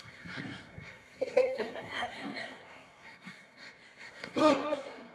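People laughing and giggling, with two louder laughs about one and a half seconds in and near the end.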